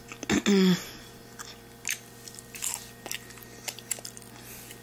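Close-miked eating sounds: a short hum from the eater about half a second in, then faint, scattered wet mouth clicks and smacks of chewing, with fingers licked near the end.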